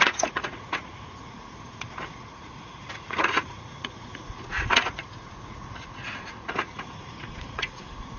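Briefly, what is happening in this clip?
Dry split kindling sticks clicking and clacking against each other and the steel bowl as they are laid crosswise onto a small fire, in irregular sharp knocks.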